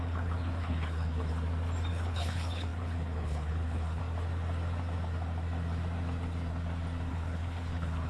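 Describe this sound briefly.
Komatsu D51PX crawler dozer's diesel engine running steadily under working load, its note sagging and recovering now and then, with a couple of faint clanks.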